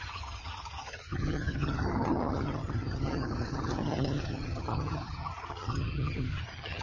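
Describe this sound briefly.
Wind rumbling over the microphone of a camera riding on a mountain bike, over the steady noise of the ride.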